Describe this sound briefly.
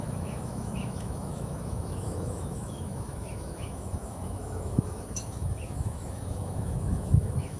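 Insects droning steadily in a continuous high-pitched hum, with scattered short bird chirps over a low rumble.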